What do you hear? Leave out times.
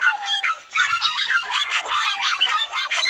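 Several dogs barking and yipping rapidly and without a break at a cornered tegu lizard, their barks overlapping.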